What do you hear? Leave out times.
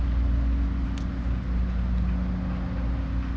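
Dogs panting hard and fast close by, a quick steady rhythm of breaths, winded from chasing a thrown ball.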